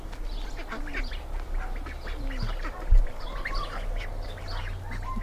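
Farmyard poultry calling: many short, overlapping calls from a yard of mixed fowl, over a low rumble of wind on the microphone, with a single thump about three seconds in.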